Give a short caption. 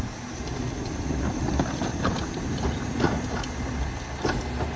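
Freightliner M2 Pak-Mor rear-load garbage truck at work.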